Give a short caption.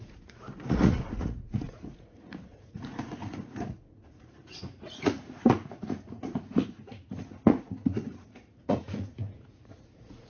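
A taped cardboard shipping case being torn open.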